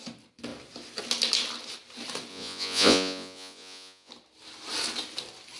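Cardboard packaging and tape being torn by hand off a kite-string spool, in about five separate rips; the loudest come at the very start and about two and a half seconds in.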